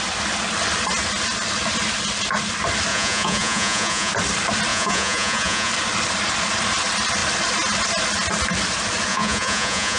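Small pieces of marinated chicken breast sizzling in hot olive oil in a nonstick pan while being searing-browned, with a steady hiss. They are stirred with a plastic spatula that clicks and scrapes against the pan now and then.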